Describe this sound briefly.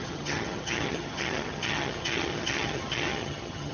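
A CNC stainless-steel sink seam welding machine works over steady machine noise.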